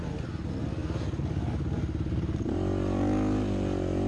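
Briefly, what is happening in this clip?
Yamaha 250F dirt bike's single-cylinder four-stroke engine under way, its note rising and falling continually as the throttle is worked over the rough trail.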